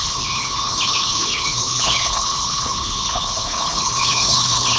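Steady, even drone of a Brood XIX periodical cicada chorus, with short bird chirps scattered through it.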